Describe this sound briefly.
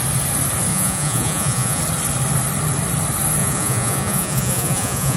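Steady low hum and rush of teppanyaki counter ventilation.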